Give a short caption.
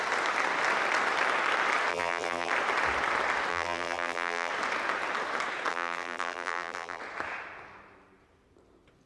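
Audience applause.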